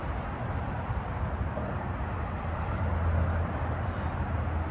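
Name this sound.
traffic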